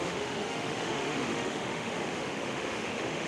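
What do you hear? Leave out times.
Steady rush of a fast, flood-swollen river's current, with some wind on the microphone.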